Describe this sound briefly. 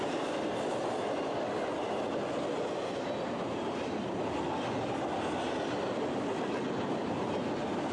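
Norfolk Southern intermodal freight train passing close by: steady noise of the cars' wheels rolling over the rails as flatcars loaded with truck trailers and containers go by.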